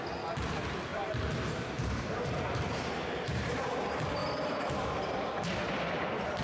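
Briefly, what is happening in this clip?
Basketball being dribbled on a hardwood gym floor during play, the bounces echoing in the hall, with players' voices calling out over it.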